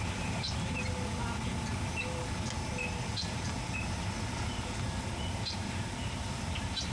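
Outdoor field ambience: a low steady rumble of wind on the microphone, with a few faint, very short high chirps scattered through.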